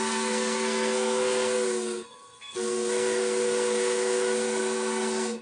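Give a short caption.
Steam locomotive heard from the cab, running with a steady hiss of steam.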